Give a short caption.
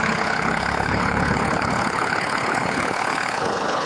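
A wheel loader's diesel engine running steadily.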